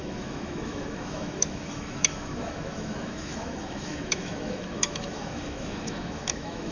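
Chopsticks clicking against a ceramic plate, five or six sharp separate taps while scraping up the last noodles, over a steady murmur of background voices.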